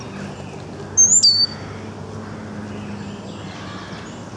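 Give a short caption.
Wild birds calling in woodland.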